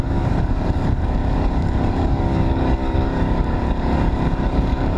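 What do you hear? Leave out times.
Two-stroke Chinese 'China girl' tightcase bicycle engine with a 21 mm PHBG carburettor running under load.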